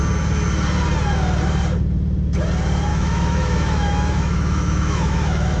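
Jeep Wrangler engine idling steadily, with a thin whine above it that slowly wavers up and down in pitch.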